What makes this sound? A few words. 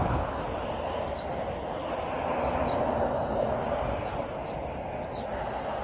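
distant roar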